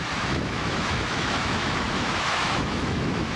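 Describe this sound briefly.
Strong wind blowing across the camcorder's microphone: a loud, continuous rushing that rises and falls in gusts.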